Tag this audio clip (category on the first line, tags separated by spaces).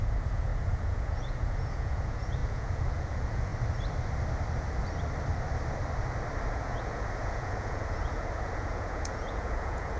Soundscapes > Nature
alice-holt-forest nature raspberry-pi meadow phenological-recording natural-soundscape field-recording soundscape